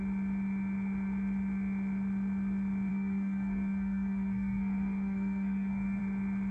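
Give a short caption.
Electric brushless pusher motor and propeller of a Bixler v1.1 RC foam plane running at steady cruise throttle in flight, picked up by the onboard camera: a loud, unchanging drone at one pitch, with wind rushing over the airframe.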